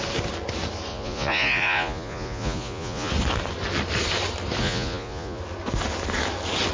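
Vinyl gloves rustling as they are pulled on, loudest about one and a half seconds in, then two sharp knocks from handling, with low rumble from the handheld camera.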